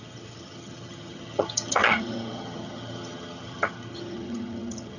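A few short clicks and knocks from a laptop battery pack of 18650 cells being handled and set down on a workbench. The loudest cluster comes about two seconds in and a single click near four seconds, over a steady low hum.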